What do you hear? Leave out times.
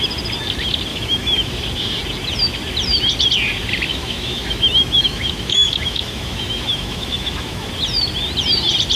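Many small wild birds chirping and whistling over one another.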